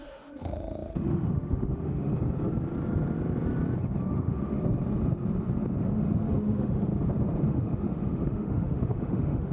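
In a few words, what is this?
vehicle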